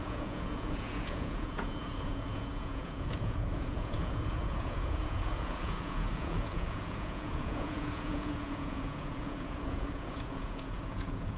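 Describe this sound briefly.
Bicycle ride recorded from the bike: wind rumbling on the microphone over the hum of the tyres rolling.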